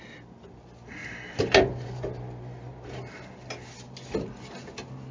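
Metal scraping and clinking as a threaded coil-spring compressor is handled and hooked onto a coil spring, with a sharp metallic knock about one and a half seconds in and a lighter one near the end. A steady low hum runs underneath from about one and a half seconds in.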